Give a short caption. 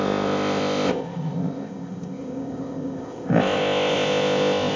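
Cruise ship's horn sounding two long, deep, steady blasts.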